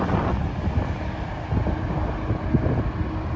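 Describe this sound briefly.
Fire ladder truck driving past on a highway.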